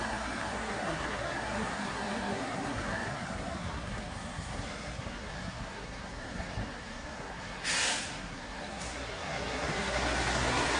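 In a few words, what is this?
truck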